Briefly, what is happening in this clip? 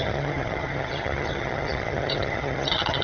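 A common grackle landing and feeding on a platform feeder.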